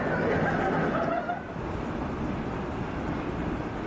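Night-time city street ambience: passers-by's voices mingle with a steady low rumble for the first second and a half, after which only the steady rumble and hiss go on.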